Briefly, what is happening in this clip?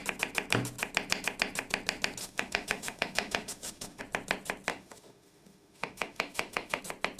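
Kitchen knife chopping an onion into thin slices on a wooden cutting board.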